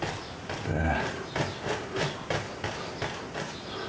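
A one-inch bristle brush scrubbing linseed oil into a canvas: soft, irregular brush strokes, with a short hummed murmur about a second in.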